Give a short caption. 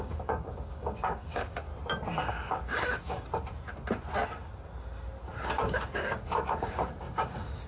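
Irregular metal clicks, knocks and scrapes as a lift-kit torsion key is worked by hand into the torsion bar socket on the truck's frame crossmember, over a steady low hum.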